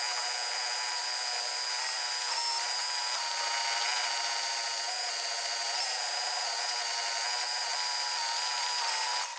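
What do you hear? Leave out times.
Multi-needle embroidery machine stitching, fast-forwarded so its needle run becomes a steady high buzz.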